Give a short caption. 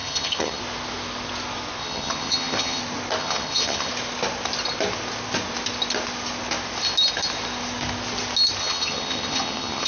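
Footsteps and irregular metallic clinks and knocks on steel stairs and walkways, over a steady low hum.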